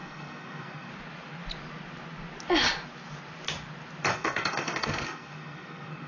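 A short squeak, then a sharp click and a quick rattle of small hard plastic on a stone countertop as a felt-tip marker is picked up, its cap pulled off and set down.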